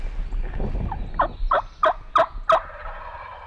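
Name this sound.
turkey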